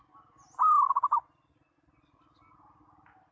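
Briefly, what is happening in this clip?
Zebra dove (perkutut) cooing.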